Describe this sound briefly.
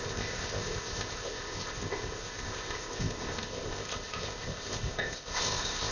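Potato chunks and chopped onion frying in oil in an aluminium pot, a faint steady sizzle, while a wooden spoon stirs them with a few light clicks and scrapes against the pot.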